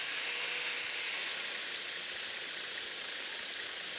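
Steady outdoor hiss with no clear engine or voice in it. It is louder and brighter for about the first second and a half, then settles to an even background noise.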